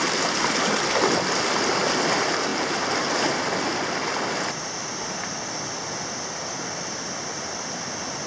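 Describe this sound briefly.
A fast river rushing over shallow rapids: a steady, loud rush of white water.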